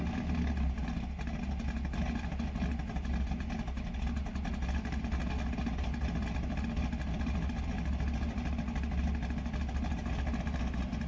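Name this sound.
car engine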